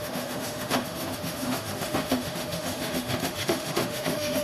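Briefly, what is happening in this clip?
Wire brush scrubbed back and forth over a fresh gasless flux-core MIG weld on thin steel plate, scraping off the slag so the bead can be inspected.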